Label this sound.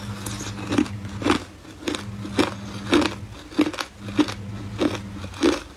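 ice chewing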